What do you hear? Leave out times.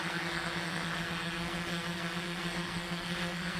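DJI F450 quadcopter's brushless motors and propellers running steadily while hovering, a loud, even buzz of one constant pitch, heard up close from the camera on board the drone.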